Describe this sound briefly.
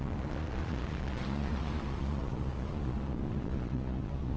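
Wind buffeting the microphone of a camera mounted outside a moving car, over a steady low rumble of tyres on a wet, slushy road. A few hissing swells rise and fade.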